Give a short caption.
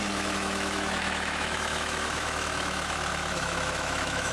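A 1977 Case 580C-CK tractor's four-cylinder diesel engine running, its speed stepping up and down several times.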